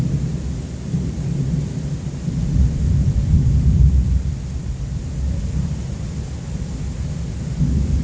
Sound effects > Natural elements and explosions
THUN-Samsung Galaxy Smartphone, CU Thunder, Rolling, Muffled, Brief Prop Plane Noise at End Nicholas Judy TDC
A rolling thunderclap. Sounds muffled. Brief prop plane noise at end.
thunder, muffled, thunderclap, clap, prop-plane, noise, Phone-recording, roll, brief